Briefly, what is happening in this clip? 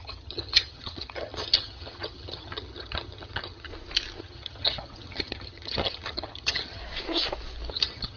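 Close-miked biting and chewing as meat is eaten off a glazed fried pork rib, with dense, sharp mouth clicks throughout.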